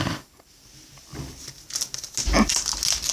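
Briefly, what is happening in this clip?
Crinkly plastic trading-card pack wrapper being handled.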